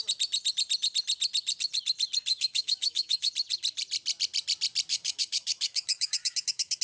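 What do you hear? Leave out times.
Fischer's lovebird giving its long, unbroken 'ngekek' chatter.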